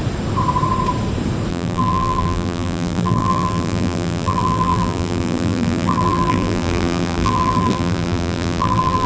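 An animal's call: a short hoot that falls slightly, repeated steadily about once every second and a third.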